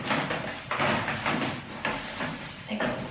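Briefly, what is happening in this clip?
Shopping bag rustling and crinkling irregularly as purchases are pulled out of it by hand, with several sharper crackles and knocks of the items being handled.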